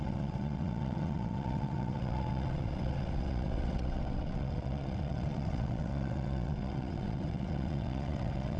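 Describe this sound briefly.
Onboard sound of a classic BMW racing motorcycle's engine running steadily at an easy pace, its note wavering gently up and down.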